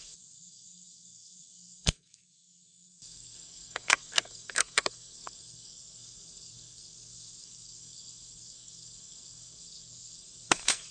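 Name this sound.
rifle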